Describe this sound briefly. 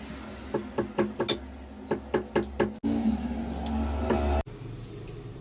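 A quick run of about ten sharp clicks and taps as a metal prosthetic hook holding a silicone pastry brush works against a wooden cutting board.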